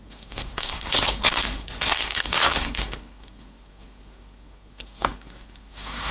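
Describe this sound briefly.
Booster pack wrapper crinkling as it is handled.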